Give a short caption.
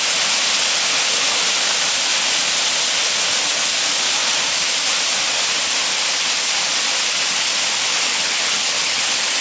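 Waterfall, several streams pouring over rock ledges into a pool: a steady, even rush of falling water.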